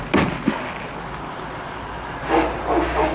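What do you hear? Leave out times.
Upturned black plastic bucket of potting soil knocked against the metal tray of a wheelbarrow: five sharp knocks in quick succession to loosen the soil and potato roots inside.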